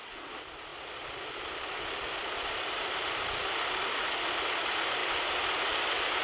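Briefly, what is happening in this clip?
Airbus A318 jet engines spooling up to takeoff power as the airliner rolls down the runway.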